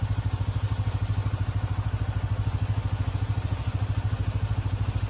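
A vehicle engine idling steadily, with an even, rapid pulse.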